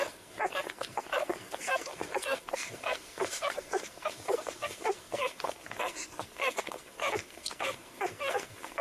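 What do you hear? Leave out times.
Newborn cream kelpie puppies nursing.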